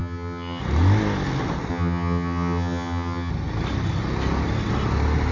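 Motorcycle engine heard from the rider's seat, picking up speed with a rise in pitch about a second in, then running steadily under road noise.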